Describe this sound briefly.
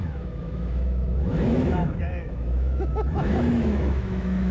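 Engine of a small car-shaped speedboat running fast across the sea.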